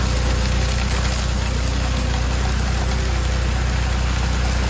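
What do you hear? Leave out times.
Tractor engine running steadily while driving a PTO-powered sugarcane stubble-levelling machine (a Matsumoto Kiko kabu-soroe machine) through dry cane trash, a deep, even engine hum.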